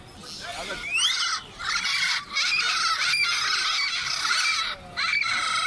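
Long, wavering high-pitched animal calls. One slides sharply upward about a second in, then a call runs almost unbroken for about two and a half seconds, with another near the end.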